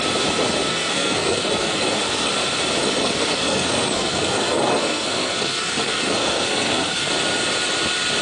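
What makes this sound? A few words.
zip line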